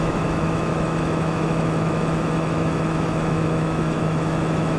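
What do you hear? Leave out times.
Electric motor and pusher propeller of a Skywalker FPV plane running steadily in cruise, heard through the onboard camera: an even hum with a higher whine over rushing air.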